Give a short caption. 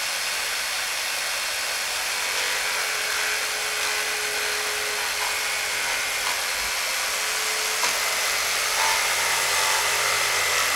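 Jigsaw cutting through a black plastic milk crate.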